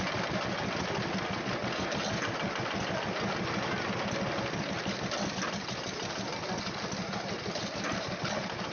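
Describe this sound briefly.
Small vintage stationary engines running with a fast, even chugging.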